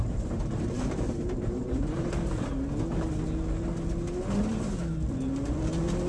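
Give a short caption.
In-cabin sound of a VW Golf GTI rally car at full stage pace on gravel. The engine revs rise and fall repeatedly through gear changes, with stretches held at steady revs, over a constant rush of tyre and gravel noise and scattered stone clatter against the car.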